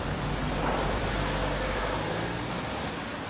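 A car engine running at a steady low note amid street traffic noise; the low note fades about one and a half seconds in.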